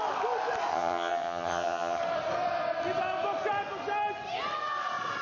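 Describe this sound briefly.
Basketball game sounds in a sports hall: a ball bouncing on the court and many short high squeals from sneakers on the floor, with players' voices calling.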